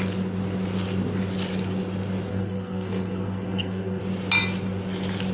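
A hand kneading mashed boiled potato with chopped onion, coriander and spices in a glass bowl: faint soft squishing, with a light clink against the bowl about four and a half seconds in, over a steady low hum.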